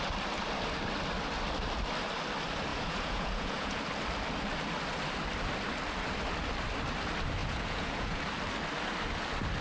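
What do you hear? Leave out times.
Mountain stream rushing and splashing over boulders below a footbridge: a steady hiss of running water.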